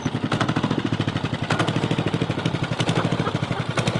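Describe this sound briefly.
Riding lawn mower engine idling with a steady, even pulse.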